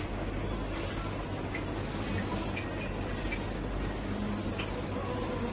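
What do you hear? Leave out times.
A steady high-pitched whine, unchanging throughout, over a faint low hum, with a few faint soft ticks.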